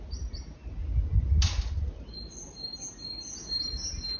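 Birdsong: a high, steady whistle with a run of short chirps over it at about two a second, starting about halfway, after a couple of chirps near the start. Under it a low rumble, loudest around the middle, and a single sharp click about halfway through.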